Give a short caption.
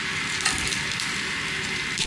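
Battered chicken pieces (karaage) frying in a pan on a portable gas stove. Tongs click and knock against the pan as the pieces are turned.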